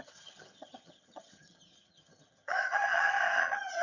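A rooster crows once, about two and a half seconds in. The crow is loud, lasts about a second and a half, and drops in pitch at the end. Before it there are only faint light taps and scuffs.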